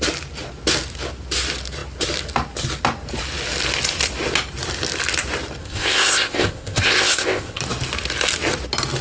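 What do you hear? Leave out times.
Slime being pressed, squeezed and stretched by hand: a dense, irregular run of crackles, small pops and tearing sounds.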